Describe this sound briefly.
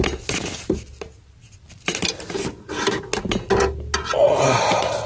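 Irregular clicks, knocks, scrapes and rustling of objects and the phone being handled close to the microphone in a cramped attic space.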